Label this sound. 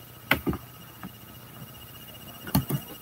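clicks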